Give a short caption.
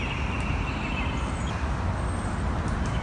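Wild birds singing and calling, many short chirps one after another, over a low, steady background hiss.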